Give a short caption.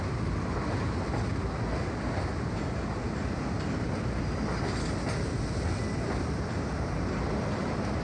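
R42 subway train pulling out of an elevated station, its cars rolling past with a steady rumble and the clickety-clack of wheels over the rail.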